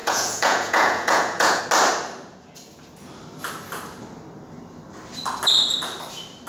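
Table tennis ball clicking off paddles and the table in a rally, about three sharp clicks a second for the first two seconds, then a lull. Near the end come a few more clicks with short high squeaks.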